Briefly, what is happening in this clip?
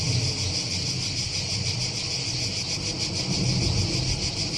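A steady, high-pitched chorus of insects singing without pause, over a low, uneven rumble.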